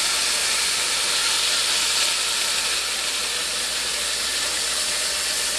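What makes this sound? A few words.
sizzling pan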